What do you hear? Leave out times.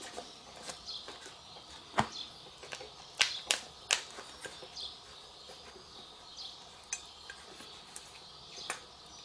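Scattered metallic clicks and clinks from a rear brake caliper carrier and its slide pin being handled and refitted.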